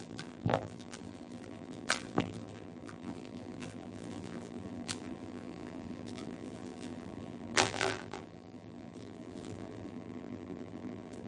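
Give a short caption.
Side cutters snipping apart a plastic PC case fan and its wires: sharp snips and clicks at irregular intervals.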